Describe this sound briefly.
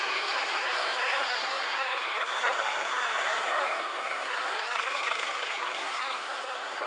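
City street traffic heard from a moving car: a steady rush of road and engine noise.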